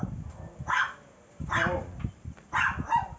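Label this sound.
dog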